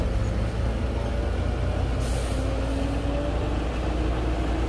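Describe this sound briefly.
Heavy diesel engine of earthmoving machinery running steadily under work.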